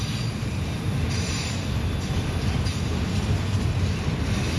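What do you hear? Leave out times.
Freight train of autorack cars rolling past close by: a steady, loud rumble of wheels on rail. Brief high wheel squeals come through a few times as the flanges grind on the sharp curve.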